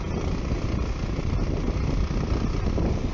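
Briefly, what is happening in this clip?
Bajaj Pulsar 150 single-cylinder motorcycle running as it rides along, mixed with wind rushing over the microphone.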